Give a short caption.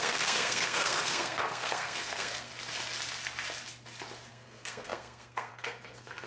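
Thin phone book pages being crumpled by hand into balls, in several long bouts of crackly crinkling with short pauses between.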